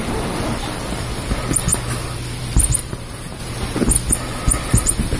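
Squeaking toy mouse being batted and handled: short, very high squeaks, mostly in quick pairs, repeated every second or so from about one and a half seconds in, with soft knocks as it is moved.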